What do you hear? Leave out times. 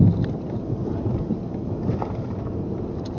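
Car cabin road noise on a rutted, potholed dirt road: a low rumble broken by irregular thumps and knocks as the tyres and suspension hit ruts and potholes.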